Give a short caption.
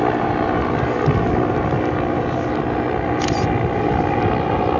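An airship's propeller engines droning as it climbs away after takeoff. The stack of engine tones slides slowly lower in pitch and fades as it recedes.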